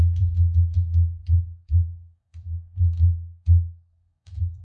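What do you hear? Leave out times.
Computer keyboard keys pressed rapidly over and over, the Ctrl+Z undo shortcut being hit repeatedly, each keystroke a sharp click with a low thud.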